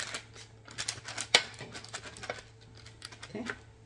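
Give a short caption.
A spoon working meringue onto a baking sheet.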